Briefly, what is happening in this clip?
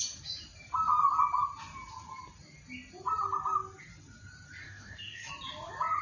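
Zebra dove (perkutut) cooing.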